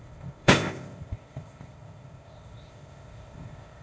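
A single sharp knock less than a second in, then a softer low thud: a child's shoe striking the boards of a wooden play set's climbing ramp.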